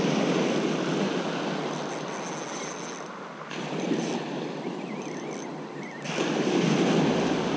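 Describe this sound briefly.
Small sea waves breaking and washing up a shingle beach.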